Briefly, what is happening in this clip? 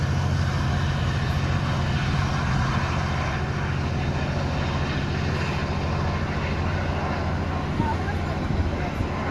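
Diesel locomotive hauling a Metra commuter train past.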